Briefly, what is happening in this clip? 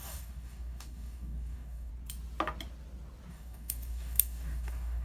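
Small scissor-type dog nail clippers snipping a dog's nails: sharp clicks at irregular intervals, a few of them much louder snaps, over a steady low hum.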